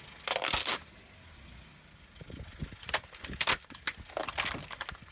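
Car tyre crushing plastic toys: a burst of loud cracking and snapping plastic about half a second in, then more cracks and crunches in the second half, over a car engine idling.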